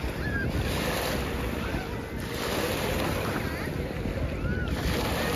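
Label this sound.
lake waves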